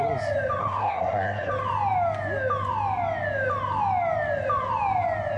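Supermarket evacuation alarm sounding: a loud siren tone that falls in pitch and repeats about once a second without a break.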